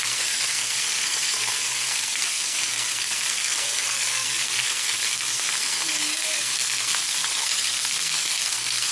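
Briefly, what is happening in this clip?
Spring-fed waterfall splashing down, a steady rushing hiss.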